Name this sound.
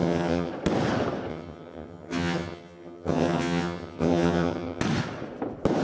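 firework cake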